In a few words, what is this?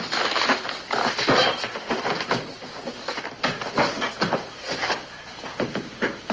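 footsteps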